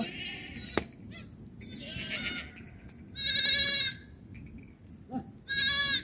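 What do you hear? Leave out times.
Sheep and goats of a grazing flock bleating at a distance, about six short, high, quavering calls.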